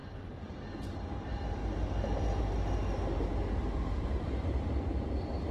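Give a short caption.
Freight train passing.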